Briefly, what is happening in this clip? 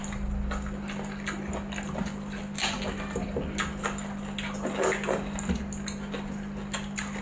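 Hands mixing and scooping watery fermented rice (pakhala) in steel bowls, with soft wet squishing, chewing and a few sharp clicks against the metal, over a steady low hum.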